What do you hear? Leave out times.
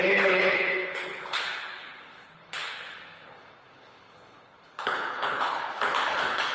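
Table tennis rallies: the ball clicks sharply off rackets and table in quick alternation, first in a short exchange.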